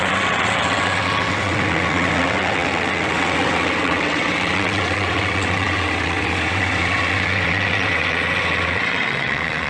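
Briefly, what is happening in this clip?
Heavy diesel engine idling steadily.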